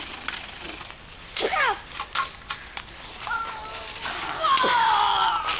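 A boy's voice giving short yelps, then a drawn-out cry falling in pitch about four and a half seconds in, over sharp snaps and clicks as two boys scuffle in undergrowth.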